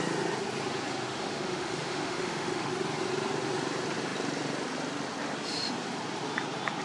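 Steady outdoor background noise with a faint low hum, broken by a short high chirp about five and a half seconds in and a few sharp clicks near the end.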